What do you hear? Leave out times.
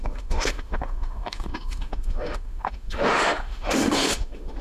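Close-miked eating.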